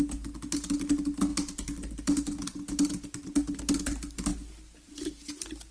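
Typing on a computer keyboard: a quick run of keystrokes that thins out to a few scattered taps after about four and a half seconds.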